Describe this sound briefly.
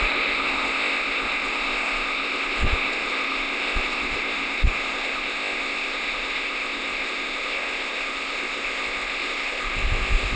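Steady rush of flowing river water at a shallow rapid, heard from right at the water surface. A few short low thumps break in.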